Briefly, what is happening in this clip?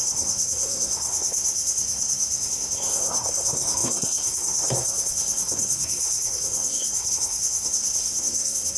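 Steady high-pitched chorus of insects droning with a fine, rapid pulse, with a few faint knocks.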